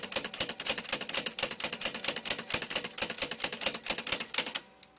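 Sony TC-580 reel-to-reel tape transport mechanism clattering with a rapid, even run of clicks, about nine a second, that stops near the end: the jammed transport failing to run properly.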